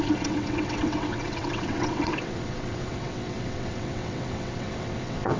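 Dilute sulfuric acid trickling from a glass bottle into a tall glass cylinder for the first two seconds or so, over a steady background hum. Near the end come two short knocks as the bottle is set down on the bench.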